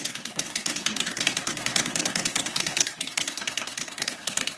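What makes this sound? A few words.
V-twin engine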